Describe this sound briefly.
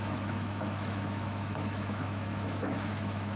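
A wooden spoon stirring cooked pasta in a frying pan, with light knocks and scrapes against the pan now and then, over a steady low hum.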